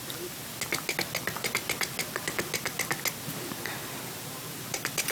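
Cat licking its fur at close range: quick, rhythmic rasping strokes of the tongue, about seven or eight a second, in two runs with a pause of about a second and a half between them.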